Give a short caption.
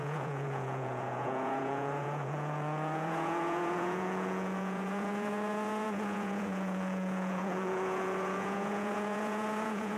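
Formula 4 race car engine heard from the cockpit.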